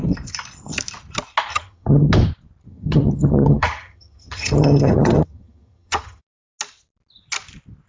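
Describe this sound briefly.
Irregular knocks, thuds and clinks.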